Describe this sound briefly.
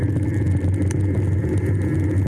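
Steady engine and road rumble of a moving vehicle, heard from inside it, with light rattling and jingling of loose objects.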